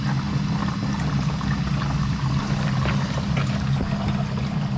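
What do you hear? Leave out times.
Water pouring into the 10-litre tank of a Koshin EP-10P engine power sprayer, with a steady low hum underneath.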